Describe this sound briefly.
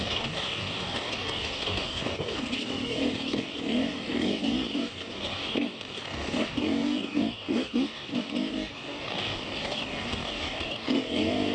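Enduro motorcycle engine heard from on board while riding a dirt trail, revving up and down, its pitch rising and falling again and again as the throttle opens and closes.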